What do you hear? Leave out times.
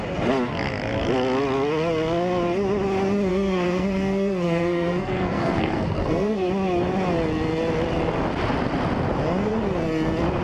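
2003 Yamaha YZ125's 125 cc two-stroke single-cylinder engine being ridden hard on a dirt track, its pitch rising and falling again and again with the throttle. Heard from close up on the bike.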